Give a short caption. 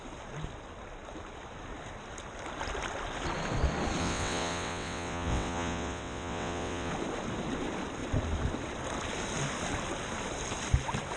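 Radio-controlled jet boat running on a river: a steady high-pitched motor whine that swells now and then over rushing water.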